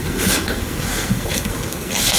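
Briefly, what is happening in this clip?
Light clicks and rustles of plastic and metal parts being handled as the motor and red plastic housing of a small corded electric tool are fitted together by hand.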